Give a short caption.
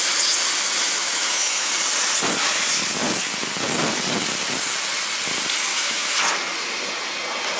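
Shop vac running on blow, its nozzle held to a laptop's fan vents, giving a loud steady rush of air. It is clearing dust from the CPU fan, which the owner blames for the laptop's overheating shutdowns.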